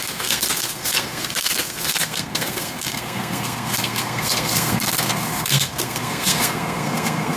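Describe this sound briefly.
Crinkling and tearing of a trading card pack wrapper as a pack is handled and torn open.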